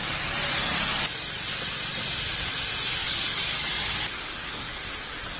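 Steady hiss of heavy rain with the low rumble of vehicles on a wet road, a bus among them. The sound shifts abruptly twice, about one and four seconds in.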